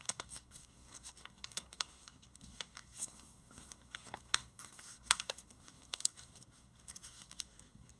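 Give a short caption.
A sheet of origami paper crinkling and crackling as it is folded and creased by hand, in scattered short rustles and ticks.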